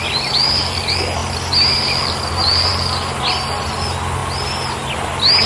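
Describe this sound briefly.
Swifts calling.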